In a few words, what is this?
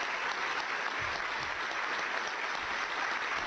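applause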